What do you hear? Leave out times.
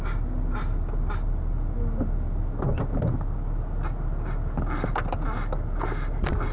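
Steady low rumble of a 4x4's engine, heard from inside the cabin.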